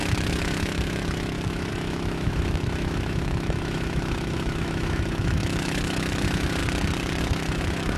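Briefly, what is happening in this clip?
Honda cruiser motorcycle engine running at a steady pace, with wind and road noise that swells and eases from time to time.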